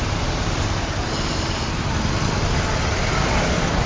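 Motorcycle engine running steadily at low speed in slow, crowded street traffic, with traffic noise around it.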